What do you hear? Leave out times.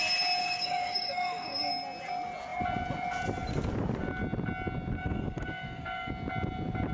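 Level-crossing warning bells ringing in an even, repeating beat over the rumble of Ichibata Electric Railway 3000 series trains and crowd chatter.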